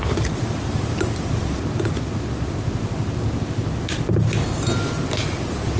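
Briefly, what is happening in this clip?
Light clicks and taps of hard plastic as small plastic toy-kitchen candy containers are handled.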